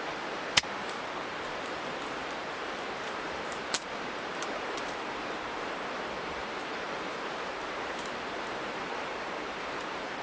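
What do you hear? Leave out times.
Wood campfire burning, with a few sharp pops and crackles from the logs.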